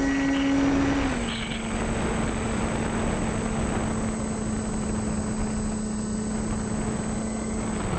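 Electric motors and propellers of a twin-motor RC plane (HobbyKing SkyMule) heard from the onboard camera in flight: a steady drone that drops a little in pitch about half a second in as the throttle eases, with a thin high whine over it and a constant rush of air.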